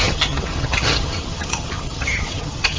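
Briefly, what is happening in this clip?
A person biting and chewing a croissant sandwich with chicken slices: a dense run of small crunchy clicks and crackles from the pastry.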